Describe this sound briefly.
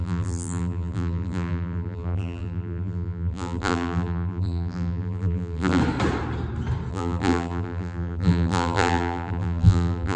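Squash rally.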